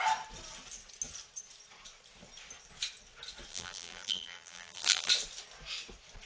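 Dogs playing, with short yips and barks at the start and again from about four and a half seconds in, and a quieter stretch between.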